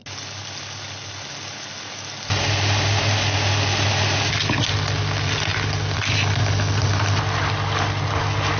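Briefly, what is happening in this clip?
Spicy pork and bean-sprout stir-fry sizzling in a frying pan over a steady low hum.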